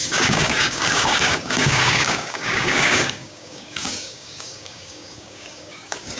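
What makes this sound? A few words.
sofa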